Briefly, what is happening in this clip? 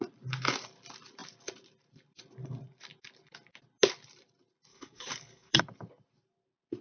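Wrapping on a hardcover book being torn open and crinkled by hand in irregular bursts.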